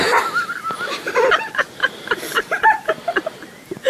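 A puppy whimpering during play: a wavering high whine in the first second, then a string of short high yips.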